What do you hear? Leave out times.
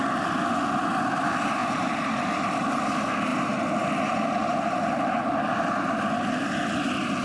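Large-scale RC Bell 430 helicopter with a JetCat PHT3-XL model turbine engine, running steadily as it hovers and flies low. The turbine whine and the rotor noise carry on without a break, with a thin, high, steady whine on top.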